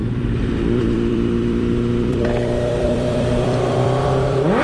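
Suzuki Bandit 650's inline-four engine running steadily under way, then revved up sharply near the end, its pitch climbing fast and starting to drop again.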